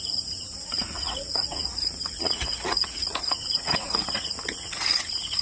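A cardboard box being handled and opened over bubble wrap: scattered light crinkles, scrapes and taps. Under it runs a steady high chirring of crickets.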